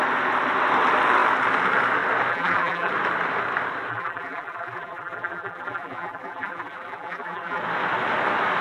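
1936 Marx tinplate 0-4-0 electric locomotive and tin cars running on the track: a steady whirring clatter of motor gearing and wheels. It fades somewhat through the middle as the train moves farther away, then comes back up near the end.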